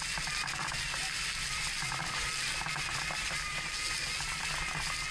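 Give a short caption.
Electric mountain bike pedalled up a rough, steep trail: tyres crackling over loose stones and dirt, with frequent clicks and rattles from the drivetrain and frame. Over it runs a steady high whine from the assist motor.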